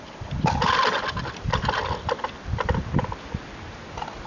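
Level-crossing barrier booms coming down onto their rests with a burst of irregular rattling clatter, loudest about a second in and dying away over the next two seconds.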